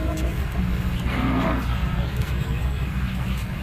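A single short low from cattle, about a second in, lasting about half a second, over a steady low rumble.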